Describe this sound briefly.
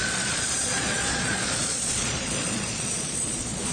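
CNC laser cutter cutting MDF: a steady rushing hiss of blowing air, with a thin high whine and a fainter tone that comes and goes as the cutting head moves.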